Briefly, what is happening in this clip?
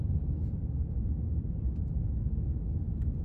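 Airbus A350 cabin noise on approach: a steady low rumble of airflow and engines heard from inside the passenger cabin.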